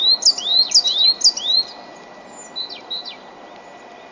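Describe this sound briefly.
Coal tit singing.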